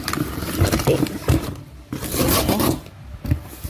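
Cardboard shipping box being opened by hand: flaps and packaging scraping and rustling, with a knock about one and a half seconds in.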